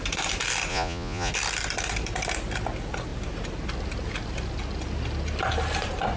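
Plastic mechanical wind-up kitchen timer being twisted to about 40 minutes, its dial scraping as it turns, then ticking steadily. Two knocks come near the end as it is set down on the counter.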